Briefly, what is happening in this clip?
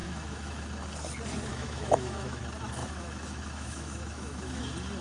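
Car engine idling steadily, a low even hum, under faint murmuring voices.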